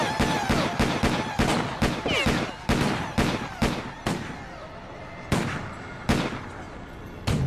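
A volley of gunshots, about four a second for some four seconds, thinning to three single shots about a second apart near the end.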